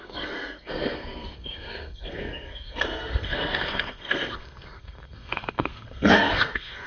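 Footsteps crunching and rustling through dry twigs, fallen branches and undergrowth on a forest floor, in irregular bursts with a louder crunch near the end.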